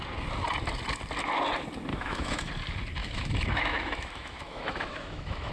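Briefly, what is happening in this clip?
Wind rushing over the GoPro microphone on a fast downhill mountain-bike run, with the Canyon Torque's tyres rolling over dirt and gravel and the bike knocking and rattling over bumps.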